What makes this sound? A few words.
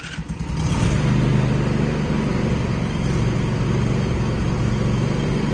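mower engine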